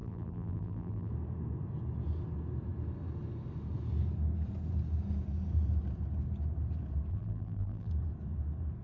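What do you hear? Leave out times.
Low, steady road rumble inside the cabin of a Haval H6 HEV driving slowly through a toll plaza.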